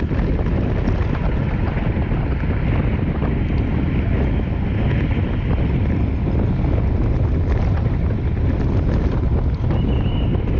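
Wind buffeting the microphone of a camera on a road bike ridden at speed: a loud, steady rumble that does not let up.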